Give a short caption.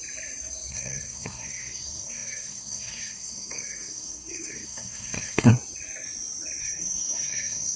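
Evening forest insect chorus.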